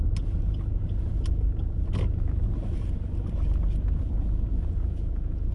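Car interior noise while driving: a steady low engine and road rumble inside the cabin, with a few faint clicks.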